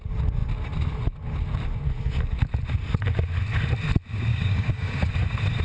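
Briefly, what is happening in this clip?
Rigid inflatable boat running at speed, heard as a muffled low rumble through a GoPro's waterproof housing.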